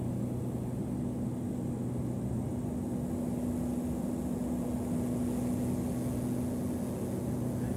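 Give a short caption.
Harbin Y-12E twin-turboprop's engines and propellers droning steadily, heard from inside the cabin on final approach to landing.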